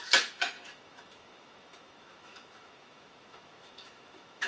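Glass build plate of an Ultimaker 2 Go sliding into place on the print bed between its clamps, knocking against the metal. A few sharp clicks come in the first second, then a quiet stretch, then two more clicks near the end.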